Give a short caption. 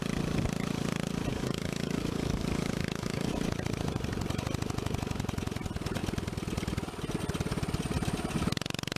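Coleman CT200U mini bike's 196cc single-cylinder OHV four-stroke engine running under way, heard close up with wind noise over the microphone.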